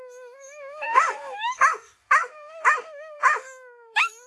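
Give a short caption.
Dogs howling.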